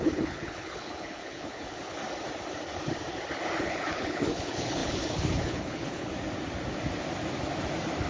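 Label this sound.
waves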